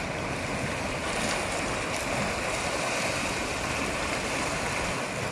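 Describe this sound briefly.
Small sea waves washing steadily against shoreline rocks, a continuous rushing with some wind on the microphone.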